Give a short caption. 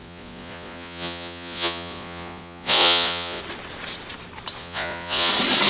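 Marking out a steel plate: a scriber scraping along a steel rule in two long strokes, between sharp metallic clanks of steel tools and pieces set down on a steel welding table.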